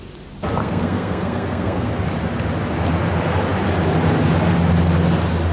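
Street traffic noise: a steady rush with a low engine hum that starts abruptly about half a second in and swells a little around four and a half seconds in, as of a vehicle passing.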